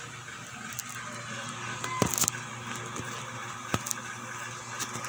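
A steady low motor hum in the background, with a few sharp knocks and clicks in the middle as the camera is handled and moved.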